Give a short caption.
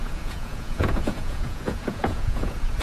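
Irregular knocks and scrapes as a foam bow wall is pushed and wedged into a plastic whitewater kayak's hull.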